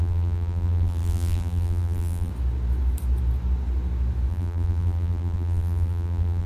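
Steady low rumble, with a brief hiss about half a second in and a short click around two and a half seconds in.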